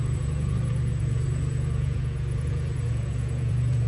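Radio-controlled scale crawler truck's motor and drivetrain running at a slow crawl up a dirt slope, a steady low hum.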